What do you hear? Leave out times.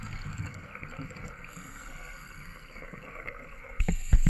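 Diver breathing underwater on an open-circuit scuba regulator.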